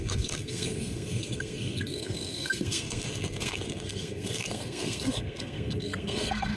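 Soil being dug and scraped: irregular crunching and sharp clicks. A few short, faint beeps come from a Minelab Equinox 800 metal detector.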